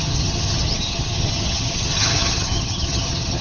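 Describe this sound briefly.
A steady hiss with a few brief swells.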